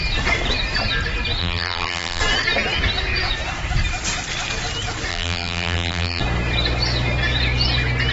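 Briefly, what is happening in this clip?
Many small birds chirping and calling continuously in a dense chorus.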